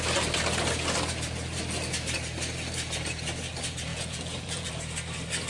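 Tractor engine running steadily while it tows a working small square baler, with short knocks and clicks from the machinery over the low engine hum.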